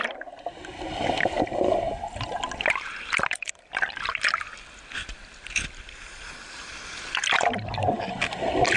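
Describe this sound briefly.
Sea water splashing and gurgling close up, breaking in and out of the surface.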